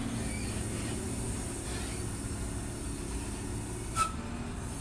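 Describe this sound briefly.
Loaded Hino dump truck's diesel engine running at low speed as the truck crawls through a narrow cutting.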